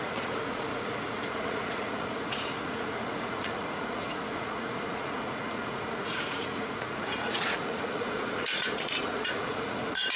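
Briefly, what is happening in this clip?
A blacksmith's hand hammer strikes red-hot steel on an anvil while forging a pitchfork tine, and the anvil rings on the blows.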